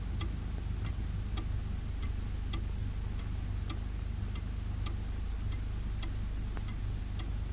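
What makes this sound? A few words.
clock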